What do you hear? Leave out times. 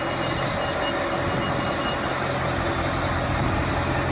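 Adelaide Metro 3000 class diesel-electric railcar's engines running steadily as the train moves slowly along the platform.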